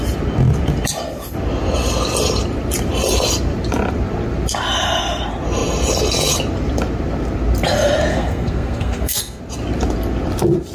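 Close mouth sounds of chewing and sipping coffee from a mug, with many small clicks, and a sharp knock near the end.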